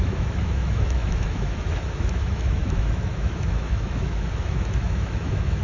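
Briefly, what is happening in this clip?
Heavy rain on a moving car, heard from inside the cabin.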